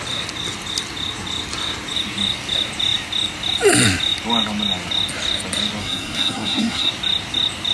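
A cricket chirping steadily at one high pitch, about three chirps a second. A short falling sound comes about three and a half seconds in.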